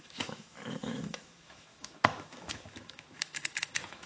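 Low-profile mechanical key switches being handled and pressed into hot-swap sockets on a Dirtywave M8: scattered small plastic clicks and taps, with one sharp click about two seconds in and a quick run of small clicks near the end.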